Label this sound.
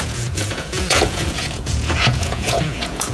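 slime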